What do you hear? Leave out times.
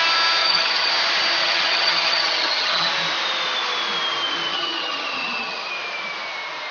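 Handheld plunge router with a dust-extraction hose running steadily while it routes the edge of a curved board.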